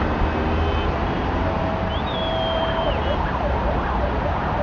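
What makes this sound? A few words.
traffic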